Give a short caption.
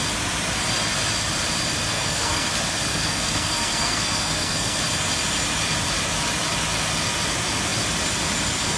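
Steady, unbroken machine noise of a marble-carving workshop, from a hand-held pneumatic carving tool working the stone and the shop's extraction running.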